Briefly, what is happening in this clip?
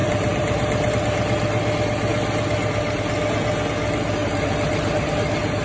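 Richpeace automatic sewing machine sewing a zigzag stitch, its needle going fast in an even, steady rhythm over a steady whine.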